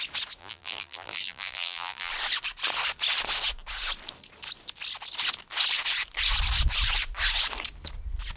schuh gequitsche
Schoes squeak on a wet surface.
shoes, squeak, wet